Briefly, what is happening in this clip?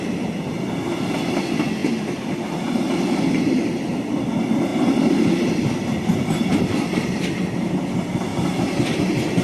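Empty freight flat wagons rolling past close by, their wheels rumbling and clacking over the track.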